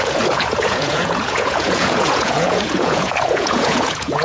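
Shallow seawater sloshing and splashing around the legs of people wading through it and dragging a net.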